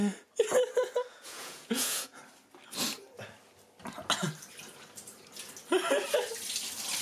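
A man reacting to the burn of a very hot chili: sharp hissing breaths and short pained groans without words. Near the end a kitchen tap runs steadily as he drinks from it to cool his mouth.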